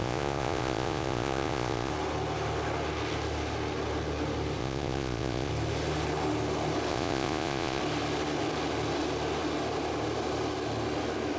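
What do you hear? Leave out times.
A passenger hovercraft's twin ducted air propellers and engines running loud and steady as the craft moves on its skirt across a concrete apron.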